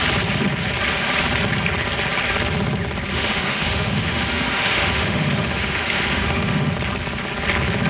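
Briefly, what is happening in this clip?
Droning soundtrack.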